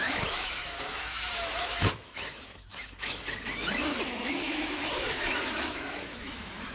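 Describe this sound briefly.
Traxxas brushless electric RC monster truck driven hard, its motor whine rising and falling in pitch as it accelerates and slows, with tyres rumbling and scrubbing on concrete.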